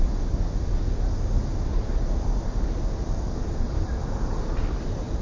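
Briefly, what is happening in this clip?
Steady low rumble of vehicles in a busy city, with no single sound standing out.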